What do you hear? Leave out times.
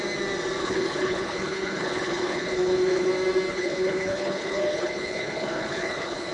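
A superkart engine heard onboard at racing speed.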